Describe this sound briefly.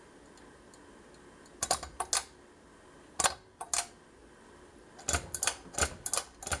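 Irregular clusters of sharp clicks and light rattles, some single and some in quick runs of several, over a steady low background.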